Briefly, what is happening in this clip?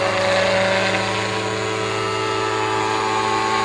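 Small unmanned crop-spraying helicopter, its engine and rotor running steadily while it flies low.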